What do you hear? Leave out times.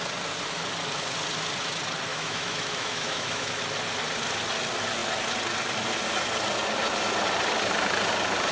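Airbus H145 twin-turbine helicopter in flight just after lift-off.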